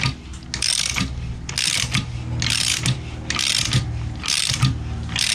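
Ratchet wrench turning the forcing screw of a harmonic balancer puller on a GM 3800 V6's crankshaft, its pawl clicking in a short burst on each return stroke, about once a second, seven times. This is the puller slowly drawing the crank balancer off.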